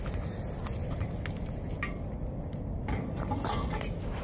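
Footsteps on dry leaves and dirt, with a few sharp clicks and light crunches, the loudest a little before four seconds in, over a low steady outdoor background.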